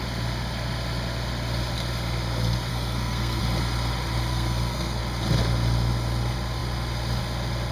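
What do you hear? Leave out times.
Ditch Witch SK650 mini skid steer's engine running steadily as it works, with a few sharp knocks and clanks scattered through as broken concrete slabs hit and scrape the steel bucket.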